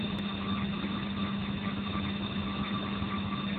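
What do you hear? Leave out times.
Steady low hum with a constant hiss, unchanging throughout.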